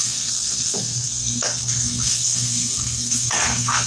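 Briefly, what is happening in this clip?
Ground beef sizzling as it browns in a frying pan.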